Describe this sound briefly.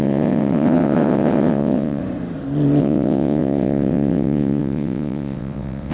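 Ferrari supercar engines accelerating hard at full throttle, one car after another. The engine note climbs in pitch and drops back at each upshift, and changes abruptly between cars.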